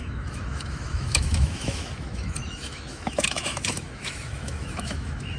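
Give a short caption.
Corrugated plastic drainage tile being handled and pushed into a plastic coupler in a muddy, wet trench: scattered scrapes, clicks and soft thuds, over a low steady rumble.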